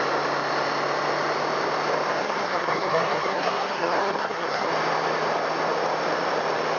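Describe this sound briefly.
1982 Yamaha XJ650's inline-four engine running at cruising speed under a heavy rush of wind.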